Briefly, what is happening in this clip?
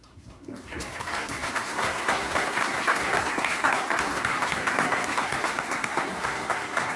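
Audience applauding in a hall.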